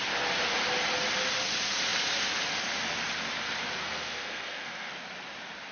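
Snowplow truck driving past on a slushy road: engine and tyre noise, a steady hiss that fades as the truck moves away.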